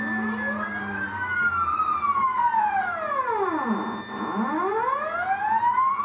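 Stepper motors of a PDJ CNC router driving a pen plotter along curved strokes, whining in several tones at once whose pitch glides down and back up as each axis slows, reverses and speeds up again. One sweep dips very low about three and a half seconds in before climbing again.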